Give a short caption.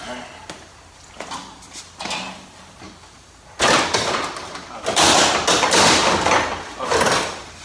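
Irregular knocks, clunks and rattles of a race car's removable front nose being worked loose by hand.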